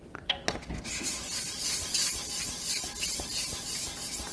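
Wet sandpaper, 600 grit, rubbed by hand in quick back-and-forth strokes over the painted surface of a motorcycle gas tank, a steady scratchy rubbing that starts about a second in after a couple of light clicks.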